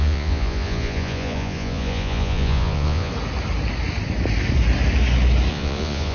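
Storm wind buffeting the phone's microphone: a low, gusting rumble, strongest at the start and again about four and a half seconds in.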